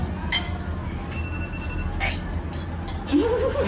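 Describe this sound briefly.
Cutlery clinking on plates: scattered light clinks.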